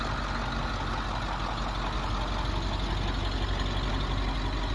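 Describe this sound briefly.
International T444E V8 turbo diesel idling steadily in a 1996 International 4700 truck.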